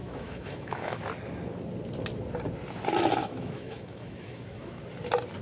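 Background noise of a convenience store interior, with a few faint clicks and a short noisy burst about three seconds in.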